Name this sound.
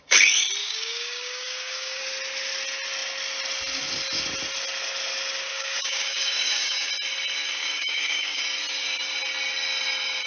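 angle grinder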